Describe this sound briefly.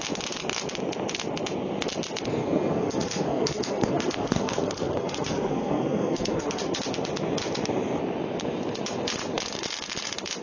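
Common ivy (Hedera helix) leaves crackling with rapid clusters of sharp pops as steam builds inside the thick epidermis and blows pinpoint holes through the leaf, over the steady rushing of a gas torch flame.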